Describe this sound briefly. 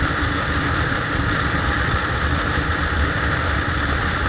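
SYM Joymax GTS 250 Evo scooter's single-cylinder engine running at a steady cruise under a steady rush of wind noise on the microphone.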